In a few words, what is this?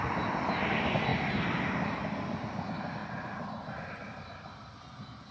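engine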